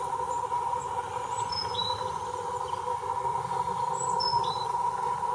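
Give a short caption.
Wild songbirds: a few short high chirps.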